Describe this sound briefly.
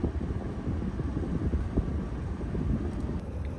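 Steady low rumble of a truck driving on a snowy forest road, heard from inside the cab.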